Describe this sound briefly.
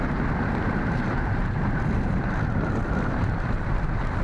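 Onboard sound of an RC model airplane's motor and propeller running with a steady whine.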